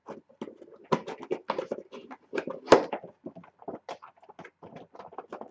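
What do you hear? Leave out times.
A cardboard Funko Pop box with a plastic window being opened by hand: irregular scratchy crinkling and tearing of cardboard and packaging.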